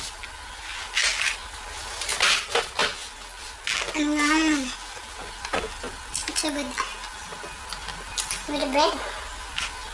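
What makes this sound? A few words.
woman's voice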